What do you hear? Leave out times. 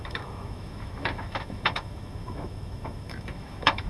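Scattered light clicks and knocks of fishing gear being handled aboard a small boat, over a low steady rumble.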